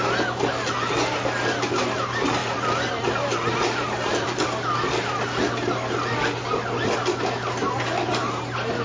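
Toy humanoid robot walking: its small gear motors whir in short bursts of rising and falling pitch over a steady low hum, with frequent sharp mechanical clicks.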